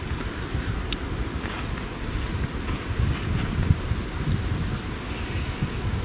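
Crickets chirring in one steady, unbroken high trill, over a low rumble.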